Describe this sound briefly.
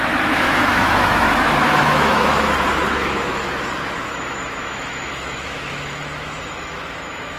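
John Deere 1470E forest harvester running, its engine and hydraulics making a steady hum.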